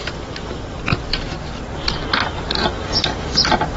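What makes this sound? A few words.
wire handling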